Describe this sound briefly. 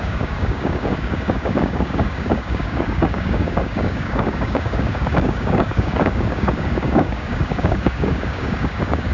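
Wind buffeting the microphone over the steady road noise of a moving car, with a heavy low rumble and crackling gusts.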